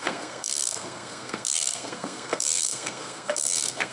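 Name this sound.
ratchet wrench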